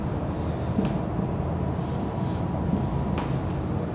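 Felt-tip marker writing on a whiteboard: faint strokes as a few words are written.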